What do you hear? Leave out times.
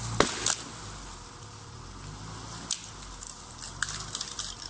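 Opel Frontera 2.0i's petrol four-cylinder engine running at low speed as the SUV drives off, with sharp cracks and crunches of its tyres rolling over twigs and branches on a dirt track. The engine fades steadily as it pulls away.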